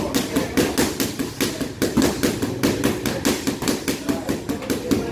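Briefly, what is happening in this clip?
Boxing gloves striking hand-held pads in a gym.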